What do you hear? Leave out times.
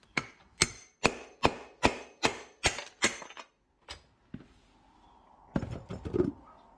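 A steel rod being driven down through a solid-rubber mower wheel's hub to knock out the stock bushing: scattered sharp metal strikes.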